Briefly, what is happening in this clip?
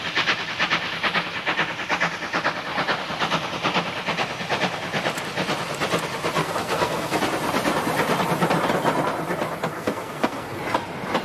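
Steam locomotive working hard past the microphone with a loud exhaust beat.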